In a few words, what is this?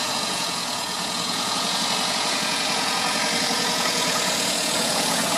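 vehicle engine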